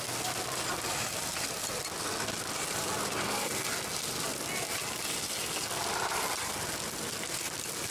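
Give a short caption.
Hot oil sizzling and crackling steadily as street food fries, with voices in the background.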